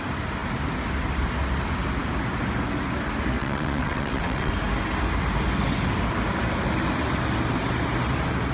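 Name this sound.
road traffic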